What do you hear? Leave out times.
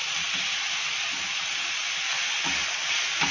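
Chicken mince with onions and tomatoes sizzling steadily in a non-stick frying pan as a silicone spatula stirs it.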